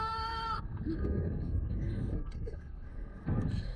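A girl's high-pitched scream, held steady for a little under a second and then cut off, on the Slingshot reverse-bungee ride. After it, wind rushes over the microphone, broken by a few short gasps and laughs, with a louder one near the end.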